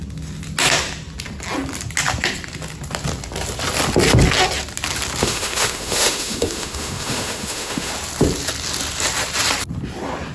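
Clear plastic shrink wrap being torn and peeled off a cardboard box, crinkling and crackling continuously. It starts with a sharp rip about half a second in, is loudest around the middle, and stops abruptly near the end.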